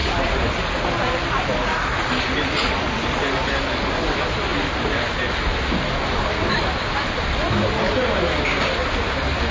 Michaelkirchplatz, Engelbecken - Cafe, Springbrunnen / fountains
busy cafe, sound of fountains
Berlin, Germany, August 2009